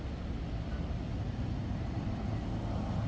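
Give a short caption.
Steady low rumble of vehicle engines and traffic.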